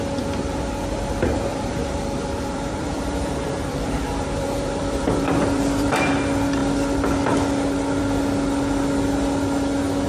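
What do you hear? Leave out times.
Steady electrical hum from a precious-metal melting furnace.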